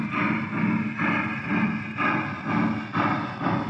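Steam chuffs played by the Proto-Sound 3 sound system of an MTH One Gauge Big Boy model locomotive through its upgraded speaker, a steady, even beat of about two chuffs a second.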